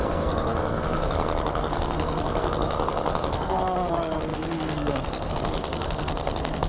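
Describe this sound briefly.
Yamaha XJ6 inline-four motorcycle engine running under way, with a steady rumble of wind on the microphone.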